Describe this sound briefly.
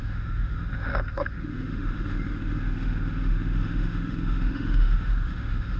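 Cruiser motorcycle engine pulling away.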